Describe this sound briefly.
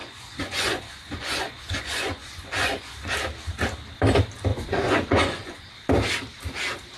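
Kitchen knife chopping konnyaku into small pieces on a plastic cutting board.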